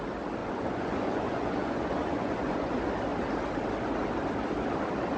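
Steady rushing noise of torrential rain and water, even and unbroken throughout.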